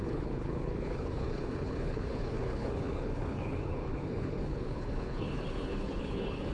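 Steady riding noise from a BMW G310 GS motorcycle on the move: its single-cylinder engine running under the rush of wind.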